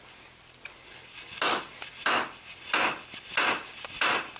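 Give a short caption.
Hand hammer striking a red-hot steel sucker rod coupling on an anvil, drawing its flange out square.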